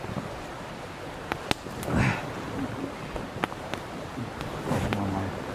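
Wood campfire crackling, with irregular sharp pops over a steady hiss. A short low voice sound comes about four and a half seconds in.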